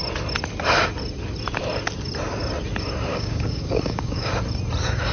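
Insect chirping: a short, high chirp repeating evenly about three times a second over quiet outdoor background, with a brief soft rustle about half a second in.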